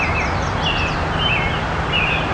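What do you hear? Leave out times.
St. Croix River water rushing steadily.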